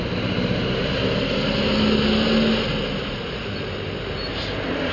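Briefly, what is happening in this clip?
Street traffic.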